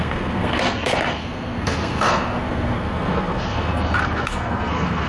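Steady outdoor background rumble with a few sharp plastic clicks and rustles as a takeout salad bowl and its clear plastic lid are handled.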